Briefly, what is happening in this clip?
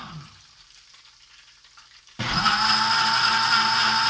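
Instant Pot Ace Plus blender motor pureeing hot purple yam soup on its smoothie program, running in pulses.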